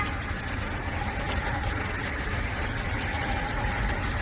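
Steady road and engine noise of a car driving, as picked up by a dashcam inside the car, with no distinct blast or impact heard.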